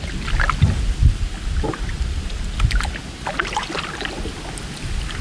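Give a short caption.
Kayak paddle strokes.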